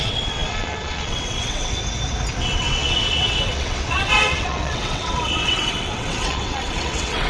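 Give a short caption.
Road traffic running over a steady low rumble, with vehicle horns tooting briefly now and then.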